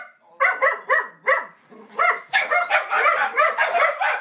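A puppy barking repeatedly in high-pitched barks, excited by a moving RC car. A few separate barks come first, then from about halfway on they come fast, one on top of another.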